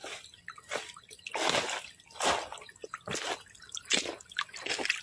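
Footsteps of rubber boots walking over wet leaf litter and stones: an uneven series of rustling, crunching steps, roughly one or two a second.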